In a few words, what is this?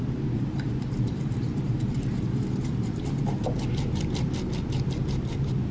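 matcha whisk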